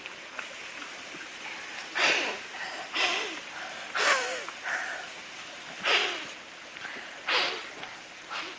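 A small child blowing hard through a plastic bubble wand: about seven short, breathy puffs a second or two apart, starting a little over one and a half seconds in.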